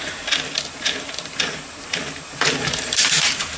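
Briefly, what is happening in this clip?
Mechanical clicks and clacks from a Grundig radio-cassette recorder's keys and tape mechanism being worked during a test of its repaired tape transport.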